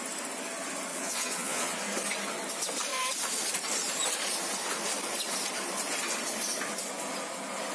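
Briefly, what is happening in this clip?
CBM 900 filling bag making machine running: a steady, dense clatter of rapid clicks mixed with hiss.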